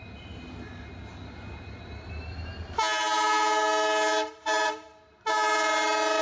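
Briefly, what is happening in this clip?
WDP-4D diesel locomotive's engine running as it approaches, its low rumble growing louder.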